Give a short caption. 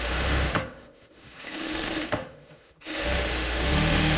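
Tysew industrial lockstitch sewing machine stitching a satiny fabric in three short runs, starting and stopping, with a short click as a run ends.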